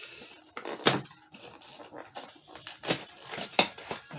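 Cardboard Pokémon card collection box being pried open by hand: cardboard tearing and scraping, with several sharp snaps as the stuck lid gives way.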